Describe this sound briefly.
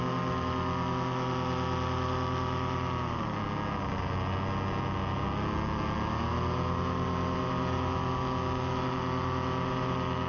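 Paramotor engine and propeller running in flight under heavy wind noise.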